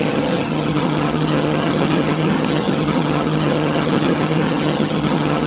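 Handheld gas torch burning with a steady, loud rush of flame as it preheats graphite ingot molds; it starts suddenly and holds level.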